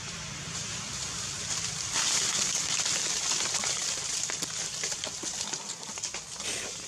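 Dry fallen leaves rustling and crackling as a baby monkey and its mother shift and handle them, with sharp crackles, louder from about two seconds in.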